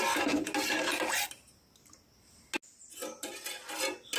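Metal spoon stirring thick milk in a stainless steel bowl, scraping and clinking against the steel, to dissolve the sugar. The stirring drops out for about a second in the middle, with a single click just after.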